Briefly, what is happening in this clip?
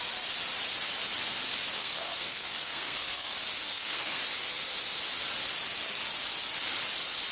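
Steam locomotive standing at a platform and blowing off steam: a loud, steady hiss that holds unchanged throughout.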